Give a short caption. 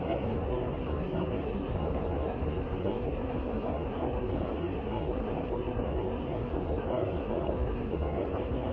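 Brown noise: a steady, deep rushing hiss with no changes, heavy in the bass and dull at the top.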